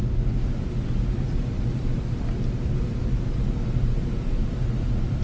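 Steady low rumbling hum with no distinct events in it.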